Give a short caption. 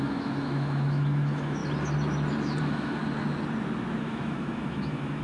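V/Line VLocity diesel railcar set approaching.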